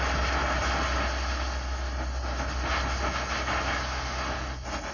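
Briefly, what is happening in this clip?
Brazing torch flame burning steadily, a continuous hiss with a low rumble, heating the compressor's copper discharge-line joint to melt the braze and free the line.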